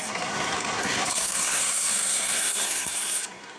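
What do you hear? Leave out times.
A hand-held power tool running steadily against a workpiece, with a dense scraping noise and many small clicks and rattles.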